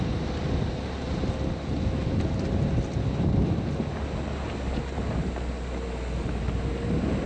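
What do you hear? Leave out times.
A four-wheel drive crawling along a rough, uneven dirt track: steady road and drivetrain rumble with uneven swells, mixed with wind buffeting the microphone.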